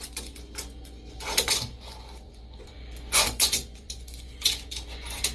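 Fingerboard clacking and rolling on a hard countertop: a handful of sharp taps as the board's deck and wheels hit the surface, with a quick cluster of them about three and a half seconds in.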